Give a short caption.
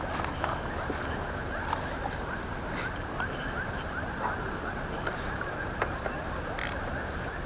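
Steady outdoor background noise beside a wide, flowing river.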